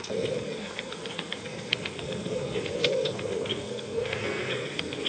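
Irregular rapid small clicks and ticks, several a second, over a steady low hum.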